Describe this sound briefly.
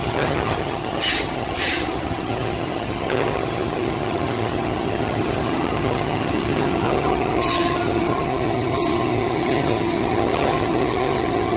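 Diesel-powered rail-mounted track maintenance machine of a tie-replacement gang running steadily. About a dozen short, sharp hisses of air release come at uneven intervals, along with a few brief beeps.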